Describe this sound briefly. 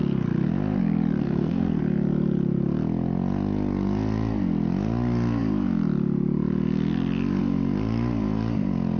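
Snow bike engine running hard throughout, its pitch rising and falling again and again as the throttle opens and closes.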